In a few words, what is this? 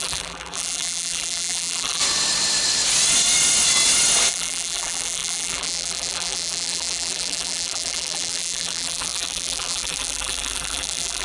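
toy motor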